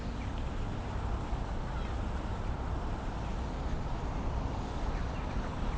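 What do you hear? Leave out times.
City street ambience: steady road traffic passing, with a constant low rumble.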